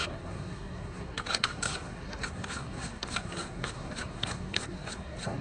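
Metal air stripper being screwed onto an airgun's threaded barrel muzzle by hand: a faint, irregular run of small metallic clicks and light scraping, with a pair of sharper clicks a little under one and a half seconds in.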